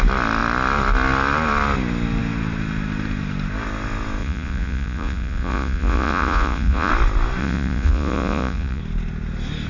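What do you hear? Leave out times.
Dirt bike engine being ridden, its pitch rising and falling again and again as the throttle is opened and closed.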